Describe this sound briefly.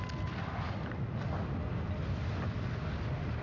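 Downhill skis running fast on a hard, icy race course: a steady rumbling rush of ski bases and edges on the snow mixed with wind.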